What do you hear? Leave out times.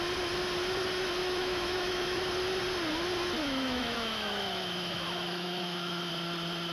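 Small two-stroke nitro glow engine (SH PT21-P3, 3.48 cc) of a 1/8-scale RC buggy running at high revs, heard close up from the car itself.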